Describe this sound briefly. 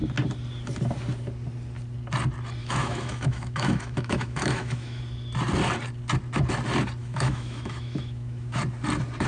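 Metal doffing pick scraped along the fine wire carding cloth of a hand-crank drum carder, lifting a blended batt of targhee wool and Angelina sparkle off the drum.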